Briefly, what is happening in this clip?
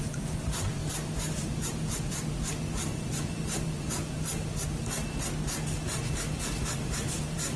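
Pencil scratching on paper as it shades.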